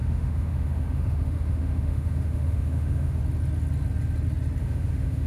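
Lowered Chevrolet Silverado pickup's engine running at low idle as the truck creeps past, a steady low rumble.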